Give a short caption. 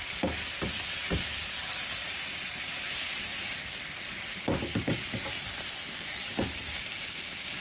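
Sausages sizzling steadily in a non-stick frying pan as the pan is shaken, with scattered sharp knocks as the sausages roll and the pan bumps the stovetop.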